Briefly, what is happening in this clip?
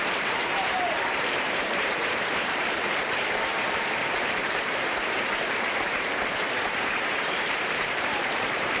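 Theatre audience applauding steadily, with a few faint voices calling out over the clapping.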